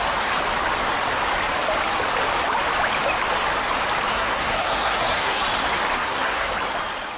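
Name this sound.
weir water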